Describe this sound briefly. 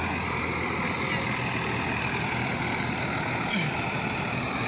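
Rice combine harvester running with a steady, constant drone from its engine and machinery.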